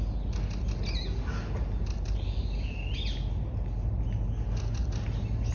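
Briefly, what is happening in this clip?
Small birds chirping in short, scattered calls over a steady low background rumble.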